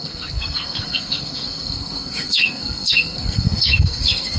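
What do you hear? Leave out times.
A small bird chirping again and again, each call a short falling note, over a steady high insect drone.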